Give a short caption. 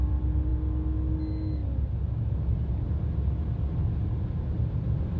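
BMW E46 330Ci's stock 231 hp 3.0-litre inline-six at full throttle, heard from inside the cabin, accelerating from a standstill up through the gears. The engine note climbs in each gear and drops at each upshift, the gears lasting longer as speed builds, with road and wind rumble growing underneath.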